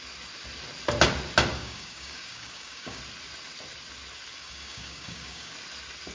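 A wooden spoon stirs instant noodles in a pan of simmering broth, over a steady bubbling sizzle. About a second in, the spoon knocks twice sharply against the pan, and a few softer taps follow later.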